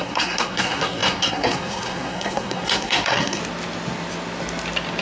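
Light clicks and taps of a nut and washer being handled and threaded by hand onto a faucet supply tube, scattered irregularly, with the loudest pair about two and a half seconds in.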